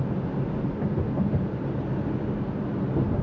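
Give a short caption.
Seres 3 electric SUV driving, heard from inside the cabin: a steady low tyre and road rumble with no engine note, and a few short thumps along the way.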